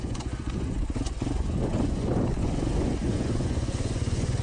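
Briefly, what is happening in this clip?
Husqvarna FE 450 enduro motorcycle's single-cylinder four-stroke engine running under way, heard close from a camera mounted on the bike, its note shifting up and down with the throttle.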